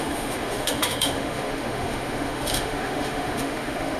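A workshop heater running with a steady hum. Over it come a few light metallic clicks and taps as a steel rule is handled and set against the machine, a small cluster about a second in and one more near the three-second mark.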